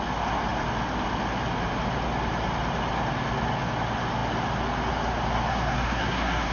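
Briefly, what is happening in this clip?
Virgin Trains Voyager diesel-electric multiple unit arriving slowly at the platform.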